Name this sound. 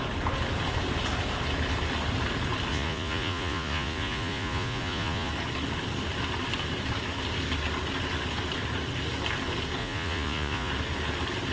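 drain water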